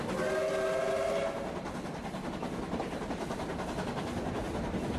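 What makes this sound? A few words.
steam locomotive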